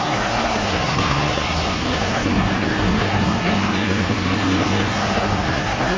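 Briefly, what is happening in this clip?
Heavy farm machinery diesel engine running, its revs falling and rising a few times before holding steady at higher revs for most of the rest.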